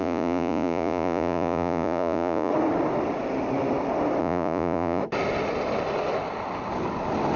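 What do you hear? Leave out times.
Handheld power tool cutting through the sheet-metal roof of an old pickup cab, running steadily.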